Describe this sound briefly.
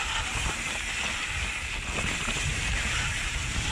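Mountain bike rolling fast downhill over dry leaf litter.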